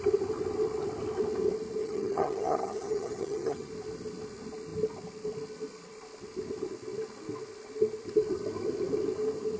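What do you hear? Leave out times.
Underwater sound picked up by a dive camera.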